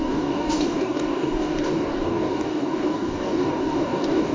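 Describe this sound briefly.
Steady noodle-shop kitchen noise: an even mechanical hum, with a few short clinks of dishes scattered through it.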